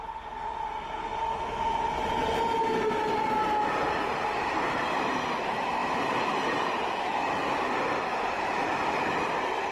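Diesel-hauled passenger train passing close by at a level crossing. The sound builds as the locomotive nears and goes past about two and a half to three and a half seconds in, with a tone that stands out over the noise. Then comes a loud steady rush of coach wheels on the rails, easing just before the end.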